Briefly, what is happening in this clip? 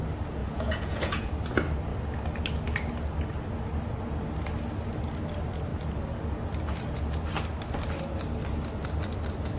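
Fingernails tapping and clicking on skincare bottles, their metal caps and the plastic packaging tray. The taps come in a steady run of small, irregular clicks over a low, even hum.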